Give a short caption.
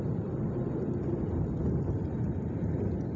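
Airliner's wing-mounted jet engine and the rumble of the plane rolling fast along the runway, heard from inside the cabin: a loud, steady noise, heaviest in the low range.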